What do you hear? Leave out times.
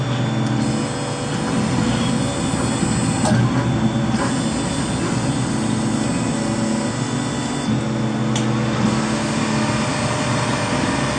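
Large gantry FDM 3D printer running a print: its motors whine in tones that keep stepping up and down as the print head shuttles across the bed, over a steady hiss.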